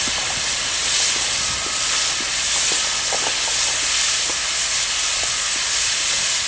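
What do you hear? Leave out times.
Steady steam hiss from a standing GWR 'Large Prairie' 2-6-2T tank locomotive, over the low running of a telehandler's diesel engine.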